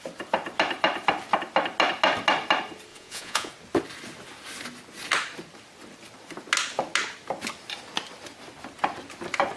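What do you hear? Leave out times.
Metal clinks, knocks and rattles as the belt tensioner assembly on a 3800 V6 is wiggled by hand to work it loose, held back by a corroded aluminum coolant elbow.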